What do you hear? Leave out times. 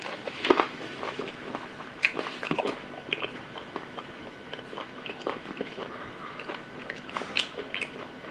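Close-up mouth sounds of a person eating beef ribs and lettuce: biting and chewing with irregular wet clicks and crunches.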